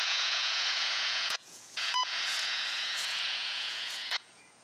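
Wouxun KG-UV2D handheld FM radio on the 2-metre repeater giving out a steady static hiss with no voice, between transmissions of the net. The hiss cuts off with a squelch click about one and a half seconds in, comes back half a second later with a click and a short beep, and cuts off again with a click near the end.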